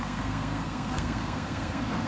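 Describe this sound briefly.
JCB backhoe loader's diesel engine running steadily while the backhoe arm works the soil, with occasional sharp knocks.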